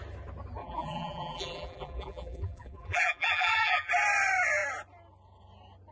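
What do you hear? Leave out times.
Game roosters crowing.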